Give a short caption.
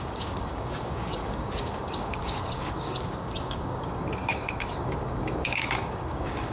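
A canvas pup tent being taken down on dry leaf litter.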